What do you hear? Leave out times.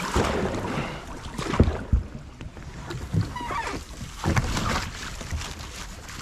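Kayak landing: paddle splashes in the water and irregular knocks against the hull, with wind on the microphone.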